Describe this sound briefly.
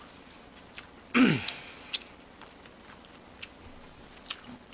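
A person chewing and eating with chopsticks close to the microphone: steady small wet mouth clicks and chewing sounds.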